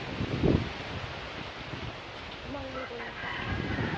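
A rooster crowing in the background, a pitched call about three seconds in, over outdoor background noise. A short low thump comes under a second in.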